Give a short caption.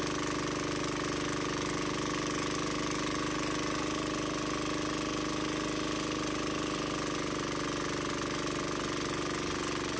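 Outrigger fishing boat's engine running steadily at speed, with water rushing past the hull.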